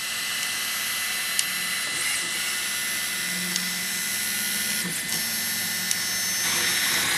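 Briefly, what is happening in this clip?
Small desktop 3D printer at work: its stepper motors hum and whine in shifting tones as the print head and bed move, over a steady hiss, with a few faint ticks.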